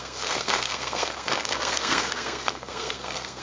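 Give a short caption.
Crinkling and rustling of an Exped sleeping pad's nylon fabric as it is unfolded and shaken out, with many small clicks.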